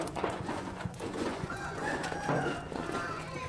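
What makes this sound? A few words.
rooster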